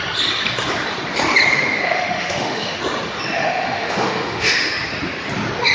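Badminton doubles rally in a large hall: sharp racket hits on the shuttlecock every second or two, with short squeaks of players' shoes on the court floor.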